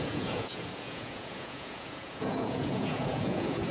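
Workshop noise of hand tools on a steel roll forming machine: a steady mechanical rumble with metal clinks of spanners and a crank handle turning its adjusting screws and nuts. There is a sharp click just under a second in, and the noise gets louder about two and a half seconds in.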